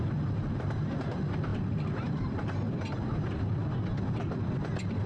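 Miniature 15-inch-gauge train running along the track, heard from an open carriage: a loud, steady rumble of wheels on rails with scattered sharp clicks and clatter.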